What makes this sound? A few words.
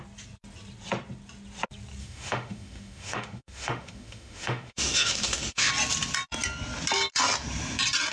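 cleaver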